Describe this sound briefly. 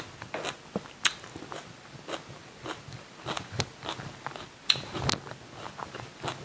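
A person chewing raw green bell pepper.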